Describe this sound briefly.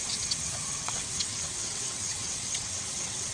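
Outdoor night ambience: a steady high-pitched insect chirring over a low rumble, with a few small sharp clicks.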